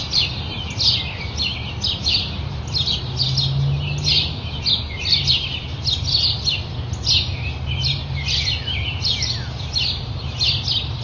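Small birds chirping: a steady run of short, high, downward-sliding chirps, two or three a second, over a faint low hum.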